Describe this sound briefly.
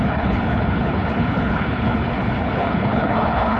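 Steady running noise of an E5 series Shinkansen at speed in the Seikan Tunnel, heard inside the passenger cabin: wheel-on-rail rumble and air roar held close by the tunnel walls.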